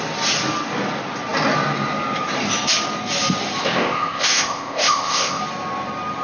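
B-double truck reversing slowly: several short, sharp air hisses from its air brakes, the loudest about halfway through, over a thin steady high whine.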